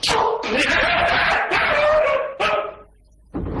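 A man's loud, drawn-out cry of pain as he is bitten. It cuts off about three seconds in.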